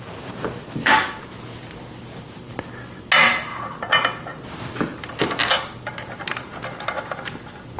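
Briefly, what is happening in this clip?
Steel mill clamping hardware (strap clamps, step blocks and studs) clinking and clanking as it is set in the mill table's T-slots and onto a steel plate to clamp it down. Irregular sharp metal knocks.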